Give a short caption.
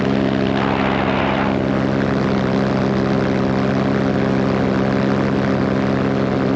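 Paramotor engine and propeller running steadily at a constant throttle.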